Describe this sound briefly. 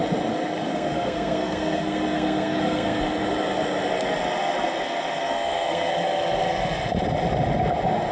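Steady underwater noise picked up through a camera's dive housing.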